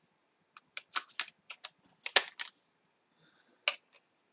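Craft supplies being handled: a scatter of light clicks and crinkles, with one sharper click about halfway through.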